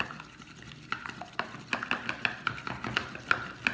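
A spoon stirring an egg-white and baking-soda paste in a bowl, clinking and scraping against the sides about three to four times a second.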